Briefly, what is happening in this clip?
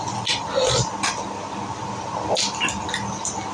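Soft sounds of eating ice cream with a plastic spoon from a Dairy Queen cup: scattered small clicks and scrapes of the spoon, and wet mouth sounds.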